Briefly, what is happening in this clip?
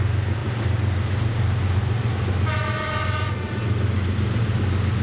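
EL class diesel-electric locomotives hauling a loaded rail train, their engines running with a steady low rumble.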